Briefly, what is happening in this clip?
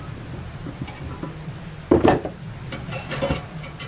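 Handling clatter as a coin-box frame and pliers are worked by hand: scattered knocks and clicks over light rustling.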